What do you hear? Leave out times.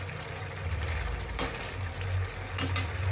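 Chicken curry sizzling in a frying pan while a flat steel spatula stirs it, the spatula clinking and scraping against the pan now and then. A low steady rumble runs underneath.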